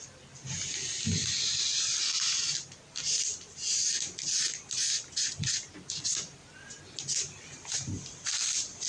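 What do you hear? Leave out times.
Felt-tip marker drawn across brown pattern paper.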